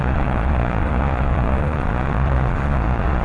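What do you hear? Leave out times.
Steady outdoor background noise with a low rumble, with no distinct events.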